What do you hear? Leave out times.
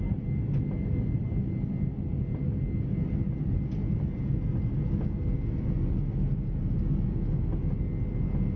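Boeing 747's four General Electric jet engines spooling up to takeoff thrust, heard inside the cabin.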